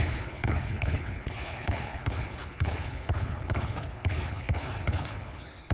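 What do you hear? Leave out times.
A basketball being dribbled on a hardwood court in an empty arena.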